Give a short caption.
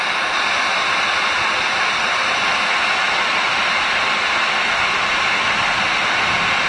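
Electric heat gun running steadily, its fan blowing hot air onto a coated panel: an even rush of air with a faint whine.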